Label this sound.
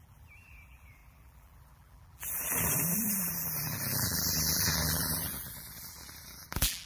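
firecracker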